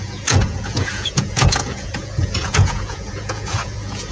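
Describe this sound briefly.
Plastic dashboard trim being handled and pressed into place: irregular sharp clicks and knocks of plastic panels and clips, a few of them louder snaps.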